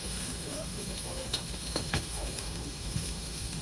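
Thick slices of pork belly sizzling steadily on a charcoal grill grate, with a few sharp clicks about halfway through.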